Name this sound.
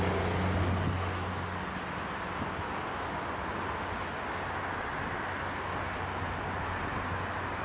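jet engine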